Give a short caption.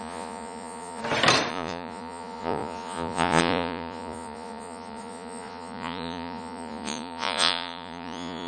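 Steady electrical hum from the assembly cell's machinery, with irregular clunks and rattles as plastic workpiece carriers are moved along the aluminium-profile transfer line.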